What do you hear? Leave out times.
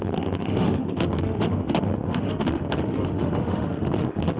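Wind buffeting an action camera's microphone as a racing bicycle rides at speed, a loud steady rush.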